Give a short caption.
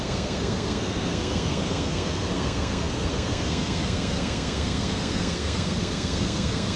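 Mountain stream water rushing, a steady, even noise.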